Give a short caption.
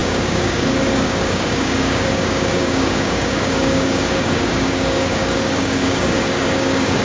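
FERMAT FGU RT CNC universal milling machine running through an automatic pallet change.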